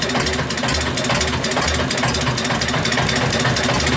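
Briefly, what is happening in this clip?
A fishing boat's engine running steadily at low revs.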